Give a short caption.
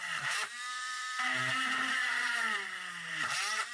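Small corded handheld electric drill boring a row of holes through a hard plastic car body shell to perforate a cut line.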